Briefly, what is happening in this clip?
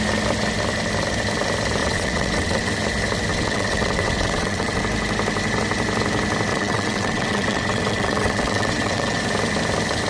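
Car engine idling under the hood with a steady high whine from the belt-driven accessories, which the owner takes for an A/C compressor low on oil.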